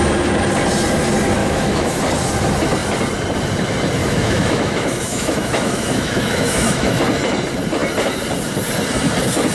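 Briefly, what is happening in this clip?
NJ Transit passenger train passing close by.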